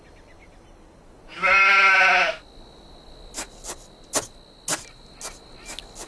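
A sheep bleats once, a single call just under a second long about one and a half seconds in. After it a thin steady high tone holds on, with a string of sharp, irregular clicks.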